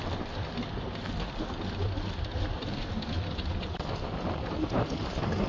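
Moving intercity bus heard from a window seat: a steady low rumble of engine and road with wind rushing over the microphone, and a single short louder knock about four and a half seconds in.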